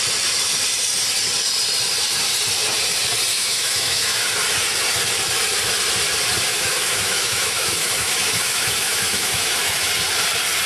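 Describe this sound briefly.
GWR Castle-class steam locomotive 5029 Nunney Castle approaching and running through the station with its train.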